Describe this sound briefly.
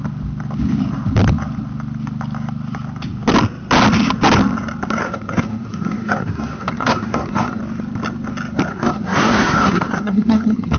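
Repeated knocks, scrapes and rattles of a control pole with its mounted camera being handled, over a steady low engine hum like an idling vehicle.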